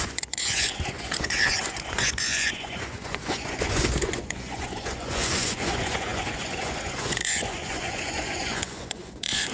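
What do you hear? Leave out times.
Fishing reel being cranked to bring in a hooked bass, mixed with scraping and rubbing of hands and gear close against the microphone.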